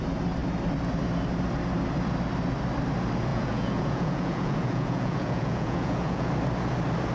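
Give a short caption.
Steady low drone of the car ferry Ferry Fukuoka II's engines and machinery, heard from the open deck as a constant hum under an even rush of noise.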